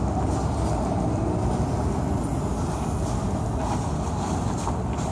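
Steady low vehicle rumble with no distinct events.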